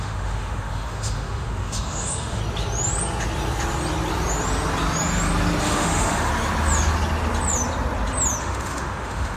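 Outdoor street ambience: a road vehicle passing, a low rumble that swells through the middle and fades near the end. Over it, a small bird gives a string of short, high chirps.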